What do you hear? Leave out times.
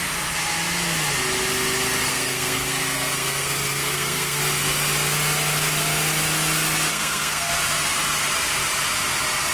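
1986 Audi Quattro's turbocharged five-cylinder engine running under load on a rolling road. Its note climbs.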